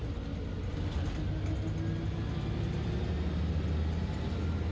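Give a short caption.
Cabin sound of a MAN 18.240LF single-deck bus under way.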